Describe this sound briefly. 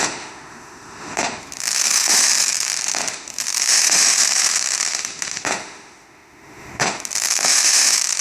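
Fisherman Fireworks' Last Revenge, a 25-shot 200-gram cake, firing shot after shot.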